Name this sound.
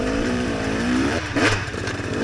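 motorcycle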